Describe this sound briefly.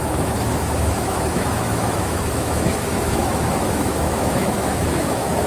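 Miniature-railway class 31 locomotive running steadily along the track.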